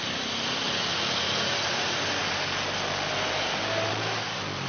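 An engine running nearby with a steady low hum that grows stronger and then stops near the end.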